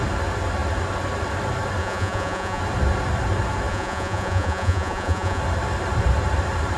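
A steady mechanical hum with a hiss over it, unchanging, as from a motor or fan running.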